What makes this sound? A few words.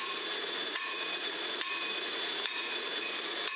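hammer on anvil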